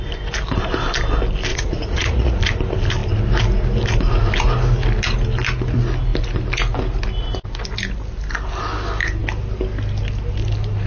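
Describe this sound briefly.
Close-miked eating of chicken curry and rice: wet chewing and lip-smacking with many sharp mouth clicks.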